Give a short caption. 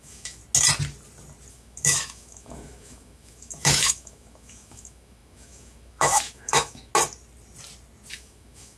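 Stainless steel mixing bowl clinking and scraping irregularly as seasoned garlic stalks are tossed and mixed in it. Some of the knocks ring briefly.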